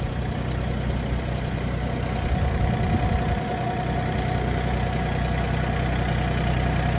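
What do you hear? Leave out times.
Truck engine running steadily at low speed.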